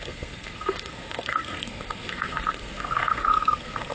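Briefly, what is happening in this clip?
Underwater ambience heard through a GoPro's waterproof housing.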